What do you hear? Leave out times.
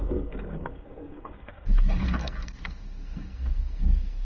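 Lake water sloshing and splashing around an action camera at the waterline, with rumbling knocks from the water and handling.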